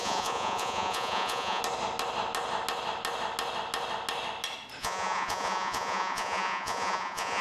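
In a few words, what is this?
grinder, hammer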